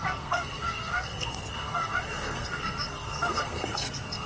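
A flock of geese honking, with many short calls overlapping one after another, faint.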